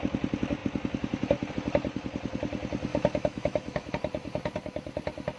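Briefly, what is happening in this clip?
Engine-driven table circular saw running steadily with a fast, even engine pulse as boards are ripped lengthwise.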